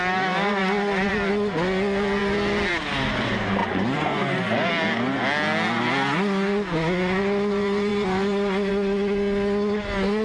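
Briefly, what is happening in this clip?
TM125 two-stroke single-cylinder motocross engine racing flat out, heard from on board.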